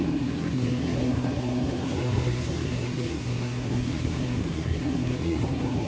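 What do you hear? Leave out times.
Small boat's motor running steadily under way, with water and wind noise.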